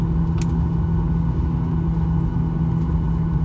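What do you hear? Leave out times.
Airliner cabin noise while taxiing: a steady low rumble of the jet engines at idle and the cabin air system.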